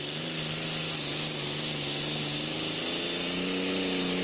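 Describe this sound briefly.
Super stock pulling tractor's engine running hard at high revs.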